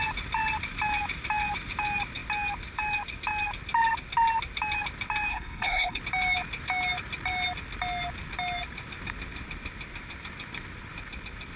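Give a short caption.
Paragliding variometer giving its climb tone.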